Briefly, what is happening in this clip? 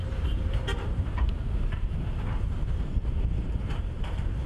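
Heavy diesel construction machinery running steadily at work, with occasional sharp metallic knocks and a faint thin whine that comes and goes.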